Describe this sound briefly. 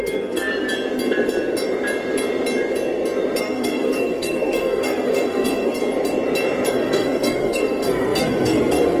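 VIA Rail Siemens Venture passenger train passing over a level crossing.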